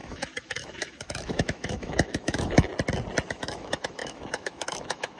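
Footsteps crunching on a loose gravel and dirt floor: quick, irregular crunches starting about half a second in.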